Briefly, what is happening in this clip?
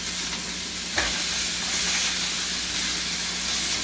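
Margarine sizzling as it melts in a hot grill pan.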